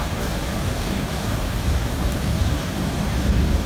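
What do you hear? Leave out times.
Heavy rain falling in a thunderstorm.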